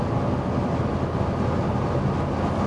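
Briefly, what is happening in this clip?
Steady, low road and engine noise heard inside the cabin of a moving car.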